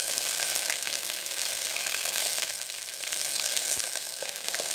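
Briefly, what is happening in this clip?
Sliced shallots frying in hot sesame oil in an aluminium pressure cooker pan: a steady sizzling hiss with fine crackling and a few light clicks.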